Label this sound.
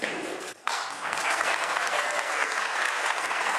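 crowd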